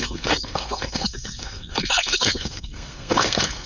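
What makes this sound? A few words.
rustling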